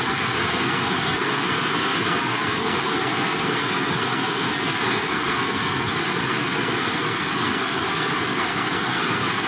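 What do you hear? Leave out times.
Steady rushing of fast-flowing shallow floodwater, an even, unbroken sound with no distinct splashes.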